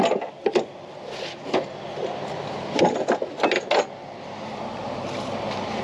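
Lifting straps and their metal hook handled against an overturned car's underbody: a handful of sharp knocks and clatters, clustered near the start and again about two and a half to three and a half seconds in, over a steady engine hum.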